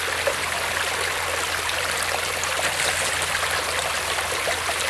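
Steady rush and trickle of creek water running over rocks.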